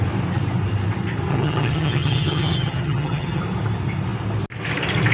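A steady low mechanical hum. After a sudden break near the end, running tap water starts as jaggery is washed under it.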